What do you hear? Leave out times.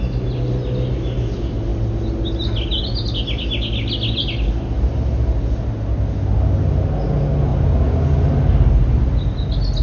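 Outdoor ambience: a steady low rumble.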